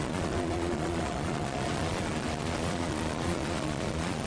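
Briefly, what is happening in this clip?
Niagara's American and Bridal Veil Falls rushing steadily: a dense, even noise of falling water pouring over the brink and crashing onto the rocks below.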